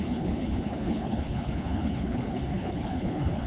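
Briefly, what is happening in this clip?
Pacific Ocean surf breaking on a sandy beach: a steady, deep rumble of waves without pause.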